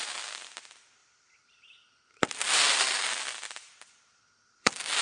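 Crackle Roman candle firing shot after shot: a sharp pop about every two and a half seconds, each followed by a crackling hiss that fades over about a second and a half.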